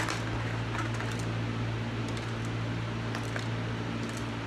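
Hands flexing and peeling a silicone soap mould and its paper liner off a hardened solid shampoo bar. Faint scattered clicks and rustles sound over a steady low hum.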